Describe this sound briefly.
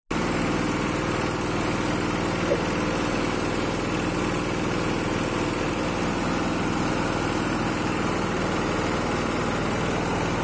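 Straw and husk grinding mill driven by an 8 HP diesel engine, running steadily while dry rice straw is fed into its hopper.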